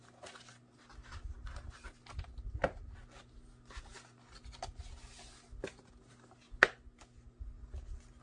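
Paper booklets and a card envelope being handled and shuffled in a cardboard box with foam packing: soft rustling and sliding with a few sharp taps, the loudest about six and a half seconds in.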